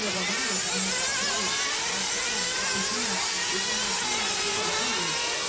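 Several 1/8-scale nitro RC GT cars' small glow engines running loud, their pitch rising and falling over and over as the cars accelerate and slow through the corners.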